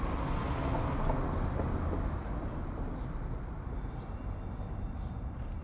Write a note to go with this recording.
Pedro Moreno Street, in front of the El Mezquitito Temple during the first day of phase 3 of COVID-19. (I stopped to record while going for some medicine.) I made this recording on April 21st, 2020, at 2:36 p.m. I used a Tascam DR-05X with its built-in microphones and a Tascam WS-11 windshield. Original Recording: Type: Stereo, Esta grabación la hice el 21 de abril 2020 a las 14:36 horas.